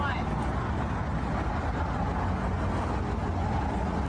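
Steady low rumble of an idling car, with faint, indistinct voices in the background.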